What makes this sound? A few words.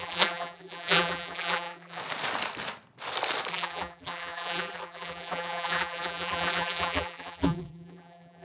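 plastic bag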